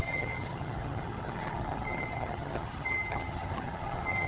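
Insects singing: a steady high-pitched trill, with a short chirp repeating about once a second.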